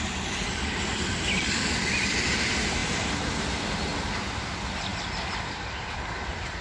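A vehicle passing on the rain-wet road, its tyres hissing on the wet surface, swelling about a second in and fading again, over a steady low rumble.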